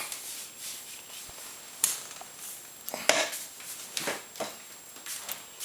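A cat playing with a string toy on a hardwood floor: irregular sharp taps and scuffles as paws and toy hit the wood, the loudest a little past the middle.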